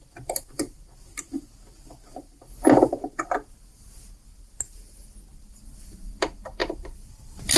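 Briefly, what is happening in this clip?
Scattered small clicks and clacks of a metal oval service key and screws against the plastic housing of a Jura ENA 8 coffee machine as its oval-headed housing screws are undone by hand. About five sharper clacks stand out among lighter ticks.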